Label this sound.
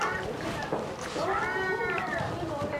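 spray bottle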